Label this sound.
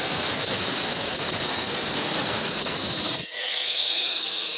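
slab cutter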